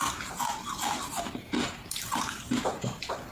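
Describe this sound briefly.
Close-miked crunching and chewing of shaved ice chunks: a fast, irregular run of crisp crunches with wet mouth sounds.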